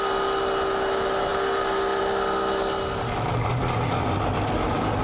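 Twin outboard engines of an RNLI inshore lifeboat running fast at sea, a steady engine whine over the hiss of rushing water and wind. About two-thirds of the way through it changes abruptly to a low rumble as the engines run slowly in calm harbour water.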